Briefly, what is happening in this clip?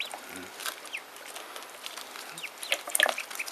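Two-day-old ducklings peeping softly: scattered short, high peeps, with a few sharp taps or clicks among them.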